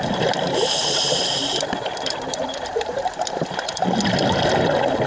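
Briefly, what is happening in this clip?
A scuba diver breathing through a regulator: a rush of exhaled bubbles.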